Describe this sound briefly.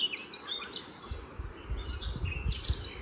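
Wild songbirds singing in a dense chorus of short, high chirps and phrases that overlap throughout, over a faint steady outdoor background.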